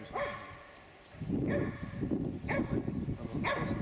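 Karelian bear dog barking at wild boar, baying in short barks about once a second, four or five times, with a low rumble underneath from about one and a half seconds in.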